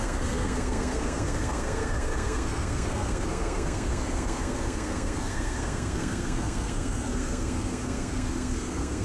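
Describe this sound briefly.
Muni Metro Siemens LRV4 light rail car running through the subway tunnel, heard from inside the car: a steady low rumble of wheels on rail.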